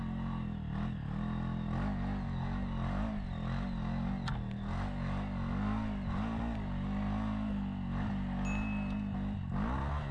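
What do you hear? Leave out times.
Single-cylinder Honda CRF dirt bike engine running hard on a trail ride, its pitch repeatedly rising and falling as the rider works the throttle and shifts gears.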